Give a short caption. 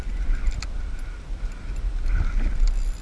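Wind buffeting the microphone: a steady low rumble, with a few faint clicks from handling the fishing rod.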